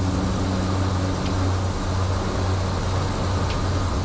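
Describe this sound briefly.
Cessna 208 Caravan's turboprop engine and propeller running at takeoff power, a steady low drone with a constant hum, heard from inside the cockpit.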